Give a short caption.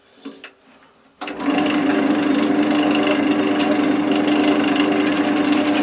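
A few light clicks.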